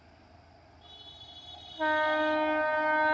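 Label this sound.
train horn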